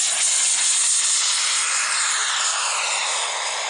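Radio-controlled model jet taking off at full power: a loud, steady engine rush and whine. From about halfway through, the whine's pitch falls as the jet passes and climbs away.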